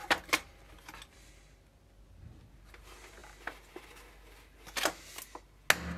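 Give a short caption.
Hammer blows on a multi-prong stitching chisel (pricking iron), punching stitch holes through leather, in quick groups of a few sharp strikes with pauses between.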